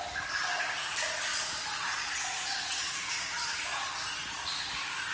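Steady rush of running water in a hot spring bath, with no breaks.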